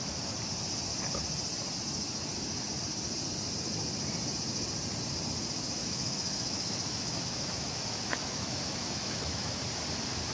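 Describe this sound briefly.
Steady high-pitched insect chorus over a low rumble of outdoor noise.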